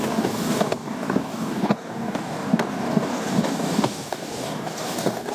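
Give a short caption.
Alpine slide sled rumbling and rattling down the slide's trough at speed, with many irregular knocks and bumps.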